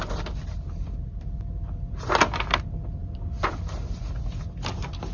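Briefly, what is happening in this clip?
Typing on a computer keyboard: bursts of rapid key clicks broken by short pauses.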